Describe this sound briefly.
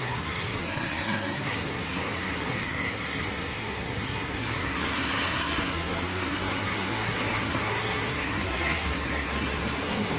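Steady rumble of city street traffic, with vehicles passing continuously.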